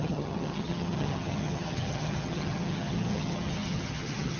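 Gusty storm wind buffeting the microphone: an uneven low rumble with a fainter hiss above it.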